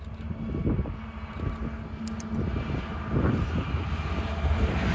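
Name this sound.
diesel locomotive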